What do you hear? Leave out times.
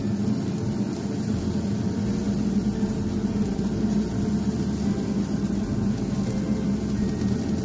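Cherry tomatoes sizzling steadily in hot olive oil in a small frying pan while a spatula stirs them, their skins cooking until they char.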